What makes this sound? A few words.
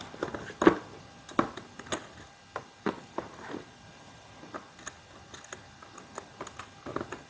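cordless drill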